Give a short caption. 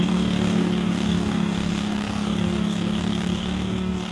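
Boat motor running steadily under way, with water rushing and churning along the hull.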